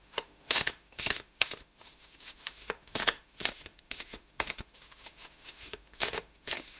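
Queen of the Moon oracle cards being shuffled overhand by hand: faint, irregular slaps and rustles of the cards, about two a second.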